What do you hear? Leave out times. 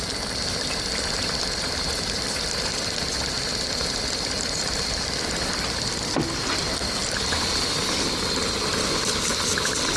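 Steady outdoor ambience: a constant high-pitched hiss with a few sharp clicks.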